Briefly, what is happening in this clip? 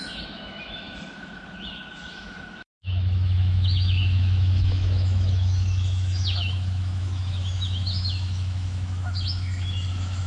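Songbirds chirping and calling, many short notes throughout.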